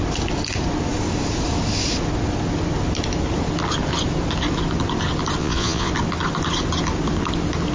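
A thin wooden stirrer swirling in a ceramic cup of hot water, with many light, irregular clicks as it knocks against the inside of the cup while powdered medicine is stirred in. A brief rustle comes about one and a half seconds in.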